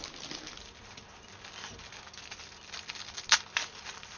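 Thin clear plastic sleeve rustling softly as a rolled diamond-painting canvas is slid out of it, with one sudden sharp crackle of the plastic about three and a half seconds in.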